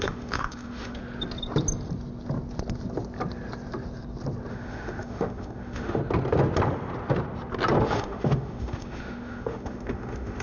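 Plastic radiator cooling-fan shroud knocking, scraping and clicking against hoses, lines and the radiator as it is worked down into the engine bay. The clicks are irregular, with a louder run of knocks about six and a half to seven and a half seconds in.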